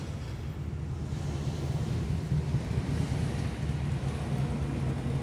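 Road traffic: a steady low engine hum, with the rush of passing vehicles swelling about one and a half seconds in.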